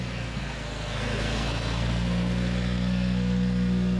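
Subaru WRX's turbocharged 2.0-litre flat-four engine idling steadily; the idle note dips briefly about half a second in, then steadies again.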